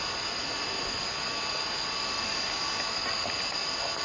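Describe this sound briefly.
Steady, high-pitched drone of insects calling, several held tones at once without a break.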